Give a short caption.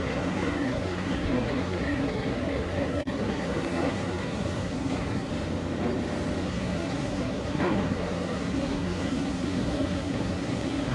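Marine diesel engines running steadily: a low, even hum with several steady tones and a faint high whine over it, and a few light knocks.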